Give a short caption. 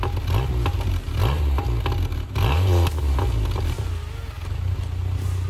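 Small hatchback's engine idling through its single tailpipe exhaust and blipped up several times, the pitch rising and falling with each rev.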